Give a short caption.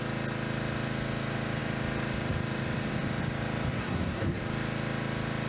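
Pressure washer's small engine running steadily while water sprays from the wand onto a pickup truck.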